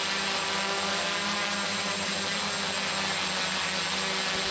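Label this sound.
quadcopter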